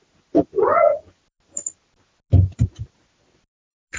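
A domestic cat meows once, briefly, about a second in, heard faintly over the call's audio. A few soft bumps follow about halfway through.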